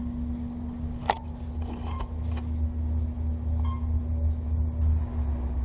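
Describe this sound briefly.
Passenger elevator car descending between floors: a low rumble over a steady hum.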